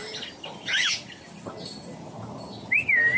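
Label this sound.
cockatiel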